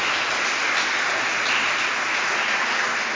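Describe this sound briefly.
Audience applauding steadily.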